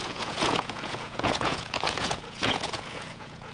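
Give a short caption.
Dry leaf litter, bark and twigs crunching and rustling under a person's boots and hands in a string of irregular sharp crackles.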